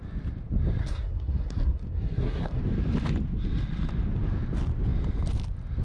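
Wind buffeting the microphone in a gusty, low rumble, with scattered light clicks and knocks.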